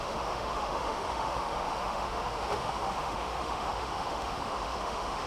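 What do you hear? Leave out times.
Steady rush of running water in a fish-hatchery rearing pond area.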